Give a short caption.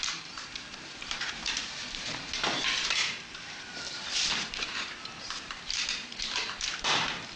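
Irregular clanks and knocks of a metal wheelchair and parallel bars being handled, footrests and frame parts moved while a paralysed patient is helped to get ready to stand.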